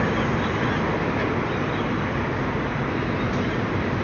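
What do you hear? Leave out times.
Steady low rumbling background noise that does not change, with a few faint short high chirps now and then.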